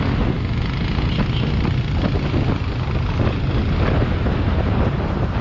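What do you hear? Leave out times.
Wind buffeting a handlebar-mounted action camera's microphone, a steady low rumble over the scooter's engine and road noise as it picks up speed.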